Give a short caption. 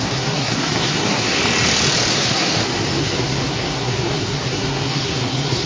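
Street traffic: scooters and cars passing on a wet road, a steady wash of engine and tyre noise with a few short horn beeps.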